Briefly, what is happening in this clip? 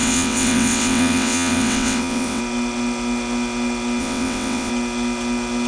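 Taig mini lathe running with a steady motor hum while the feed is paused to let a stringy chip break.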